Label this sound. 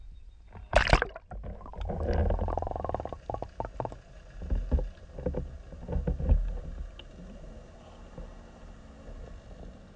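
water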